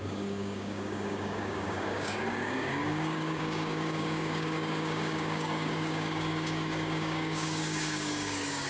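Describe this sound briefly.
Electric table saw starting up and running.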